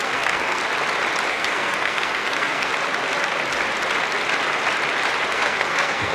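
Large audience applauding steadily, a dense even patter of many hands clapping.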